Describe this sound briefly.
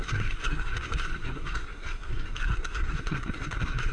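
Mountain bike ridden fast down a rough grassy singletrack, heard from a camera mounted on the bike: tyres rumbling over the ground, the frame and parts rattling over bumps, and wind on the microphone, with a steady high buzz throughout.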